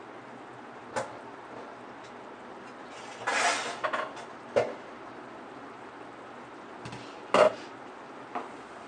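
A spatula knocking and scraping against a nonstick kadai while stirring sticky syrup-soaked boondi: a few sharp knocks, the loudest near the end, and a longer scrape around the middle, over a steady low hiss.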